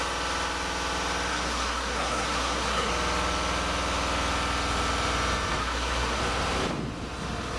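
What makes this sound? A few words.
machine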